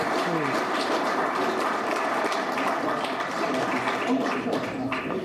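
Audience applauding steadily, a dense sound of many hands clapping.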